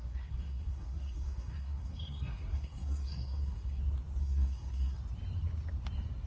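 Woodland songbirds singing, with many short whistled notes and trills scattered through, over a steady low rumble.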